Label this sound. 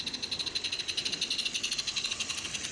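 model steam locomotive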